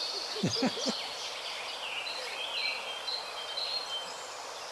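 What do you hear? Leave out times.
Birds chirping and singing over a steady outdoor hiss.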